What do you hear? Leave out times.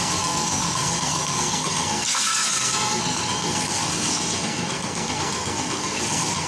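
Diesel injection pump test bench running with a rotary distributor injection pump on test: a steady whine over an even hiss.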